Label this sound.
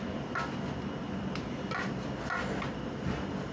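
cake decorating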